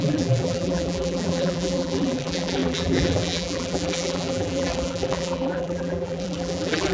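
Small blade scraping hard callus on the sole of a foot in light, scratchy strokes, over a steady background hum.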